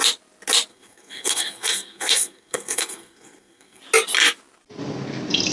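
Kitchen knife chopping potato on a wooden chopping board: a run of sharp chops, about two a second, with a short pause before the last two. Near the end a faint steady hiss follows.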